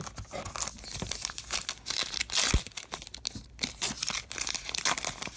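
A 2019 Topps Archives baseball card pack's wrapper being torn open and crinkled by hand, in a dense run of crackles, with a single dull thump about two and a half seconds in.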